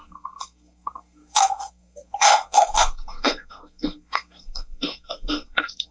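Maltesers, chocolate-coated malted milk balls, being bitten and chewed: a few loud crunches between about one and a half and three and a half seconds in, then softer, quicker chewing crunches.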